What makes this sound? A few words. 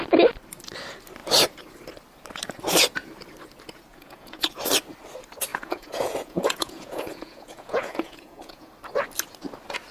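eating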